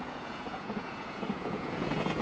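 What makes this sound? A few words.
freight train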